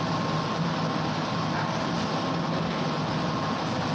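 Steady room noise: an even hiss over a constant low hum, with no distinct events.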